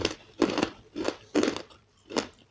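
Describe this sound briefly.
Close-miked crunchy biting and chewing of a crisp-coated dessert, in quick crackling crunches.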